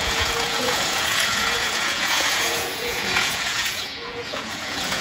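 Small electric motor of a toy remote-control jeep whirring faintly in short spurts as it drives across tiles, over a steady faint hiss.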